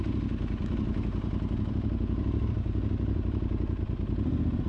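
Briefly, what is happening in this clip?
Adventure motorcycle engine running at low revs while ridden slowly, heard from the rider's seat.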